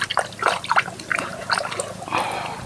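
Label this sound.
footsteps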